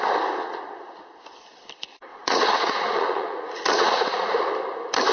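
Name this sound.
gunshot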